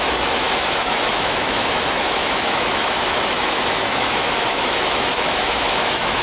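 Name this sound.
kingfisher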